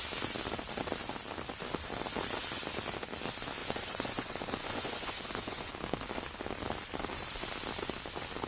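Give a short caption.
Light rain pattering on an umbrella.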